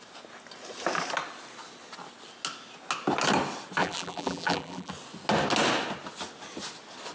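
Plastic front bumper fascia of a utility vehicle being pushed into place over the winch fairlead: a series of knocks and scraping rubs in several bursts, the two loudest about three and a half and five and a half seconds in.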